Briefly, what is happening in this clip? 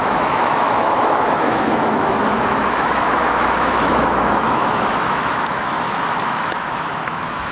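Fendt tractor ploughing with a six-furrow Kverneland reversible plough.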